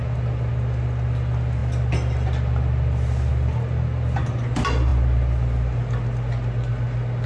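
Wooden spatula stirring shrimp in sauce in a frying pan, with light scrapes and clinks and one sharper knock against the pan about five seconds in, over a steady low hum.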